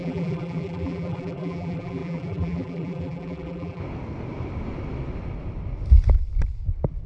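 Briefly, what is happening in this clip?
Steady wind rushing over the microphone during a parachute descent under canopy.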